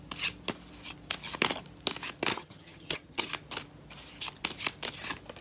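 A tarot card deck being shuffled overhand, the cards slapping and sliding against each other in quick, irregular strokes.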